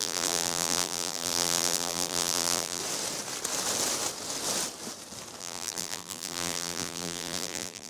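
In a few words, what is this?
leaf rustling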